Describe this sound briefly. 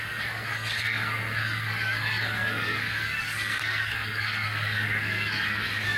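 A flock of trumpeter swans honking, many calls overlapping in a dense, continuous chorus.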